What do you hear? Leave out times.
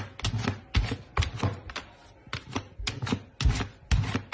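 A puppy's paws and claws tapping and scratching at a clear plastic kibble storage bin.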